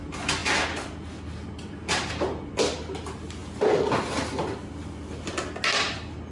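A series of knocks and clatters from kitchen containers being handled, opened and set down, the loudest about four and a little after five and a half seconds in.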